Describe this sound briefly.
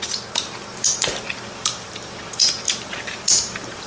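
People chewing and biting chicken wings: an irregular run of soft mouth clicks and smacks, a few of them louder.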